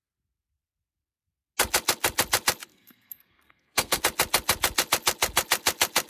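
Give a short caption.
1928 Colt Commercial Browning machine gun firing full-auto with its .308 bolt under test.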